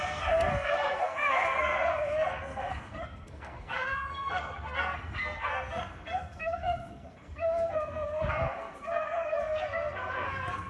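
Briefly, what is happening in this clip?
A pack of beagles baying on a rabbit's trail, many hound voices overlapping without a break: the dogs are running the rabbit toward the hunter.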